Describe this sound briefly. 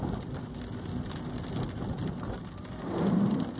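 Rain pattering on the car's roof and windshield, heard from inside the moving car over the steady hum of the engine and tyres on wet pavement. A few louder swells come and go at irregular spacing.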